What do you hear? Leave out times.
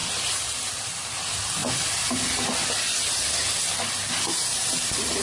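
Raw chicken pieces sizzling as they fry in hot oil and spice masala in a pot, being stirred, with a few sharp knocks of the spoon against the pot.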